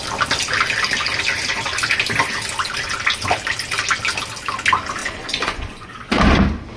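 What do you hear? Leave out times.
Jenn-Air dishwasher: water dripping inside the open tub.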